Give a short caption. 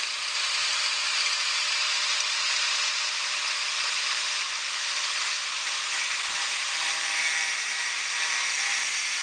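Electric angle grinder running with a thin disc cutting a relief groove into the corner of a steel door-skin flange. The grinding noise is steady, and a whine over it comes and goes as the disc bears into the metal.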